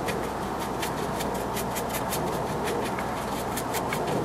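Paintbrush dabbing and stroking on watercolour paper: a run of soft, irregular scratchy taps.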